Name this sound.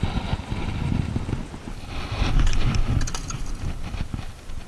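wind noise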